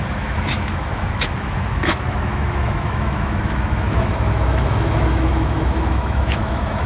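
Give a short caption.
Heavy Peterbilt truck's diesel engine idling with a steady low rumble, with a few sharp ticks scattered through it.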